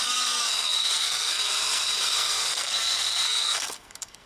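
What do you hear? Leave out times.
Power drill spinning an oiled stone cylinder hone in a cylinder bore of a Toyota 20R engine block. The motor whine dips and rises in pitch as it runs.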